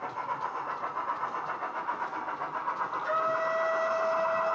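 Model locomotive's DCC sound decoder (Jamie Goodman LokSound sound) playing through a small tablet speaker: running sounds, then a long steady whistle starting a little over three seconds in.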